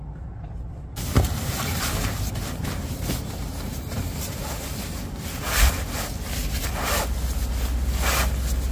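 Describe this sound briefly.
Nylon sleeping bag rustling and crinkling as it is rolled up by hand, over a steady low rumble.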